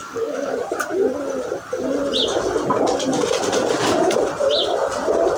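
Domestic pigeons cooing, several at once in low overlapping calls, with two short high chirps about two and four and a half seconds in.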